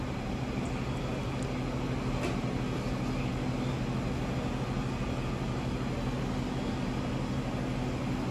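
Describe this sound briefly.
A steady machine hum, like a fan or air conditioner running.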